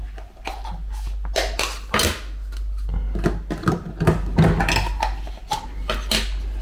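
Irregular light clicks and taps of small plastic and paper items being handled on a table: a clear plastic seed-pod dome and paper seed packets, about eight sharp ticks with the strongest a little after 1.5 s, around 2 s, about 4.5 s and just after 6 s.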